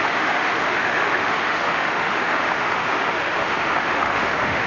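A large audience applauding, a steady, dense clapping of many hands.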